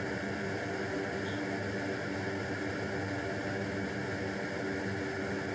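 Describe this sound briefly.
Steady hiss of air blown over a hot circuit board to cool it quickly, heard over a faint steady hum.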